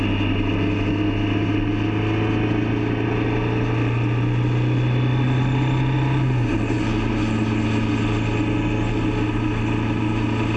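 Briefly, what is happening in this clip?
Motorcycle engine running steadily at road speed.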